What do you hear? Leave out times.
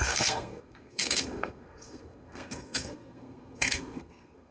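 Deep fresh snow crunching as a bare hand pushes and presses into it.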